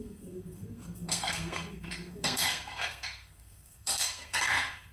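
Metal spanner clinking and scraping on a scooter's front axle nut as the wheel is bolted into the fork, in several short bursts, the loudest near the end.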